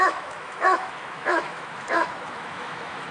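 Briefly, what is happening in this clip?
Rottweiler barking at a protection helper.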